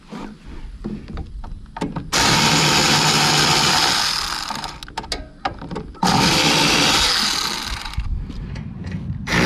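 Husky cordless ratchet spinning out the 12 mm intake bolts on a lawn-tractor engine in three steady runs of about two seconds each, with light clicks of handling before the first.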